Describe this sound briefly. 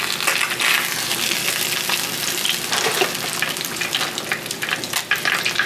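Breaded swai fish pieces deep-frying in hot oil in a cast iron skillet: a steady crackling sizzle with many small pops.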